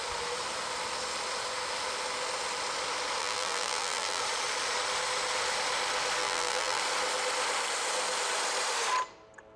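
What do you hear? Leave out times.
Remote-control tracked aircraft tug driving on concrete, its motors whining steadily.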